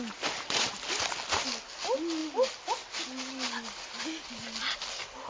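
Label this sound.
vocal calls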